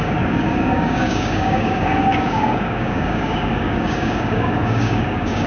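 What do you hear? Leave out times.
Steady background noise, strongest in the low range, with a few faint short tones above it.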